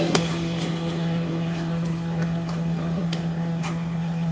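A metal spoon clicking and scraping against a tin can as tuna is scooped out, a few light separate clicks over a steady low hum.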